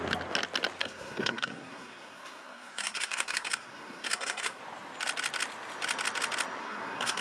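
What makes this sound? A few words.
camera shutter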